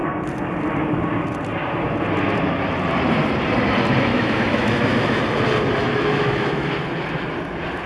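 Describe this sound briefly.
Boeing 787 Dreamliner jet engines heard as the airliner flies overhead.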